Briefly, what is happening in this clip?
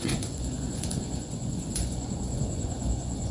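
Chicken frying in oil in a pan over a small wood fire: faint sizzling with a few sharp pops and crackles.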